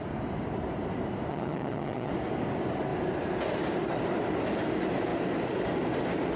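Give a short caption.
New York City subway train running along the platform of an underground station.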